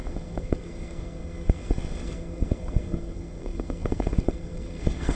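Spinning reel ticking quietly as the lure is worked, over a faint steady hum. Near the end a hooked fish pulls line and the reel's drag starts to squeal loudly.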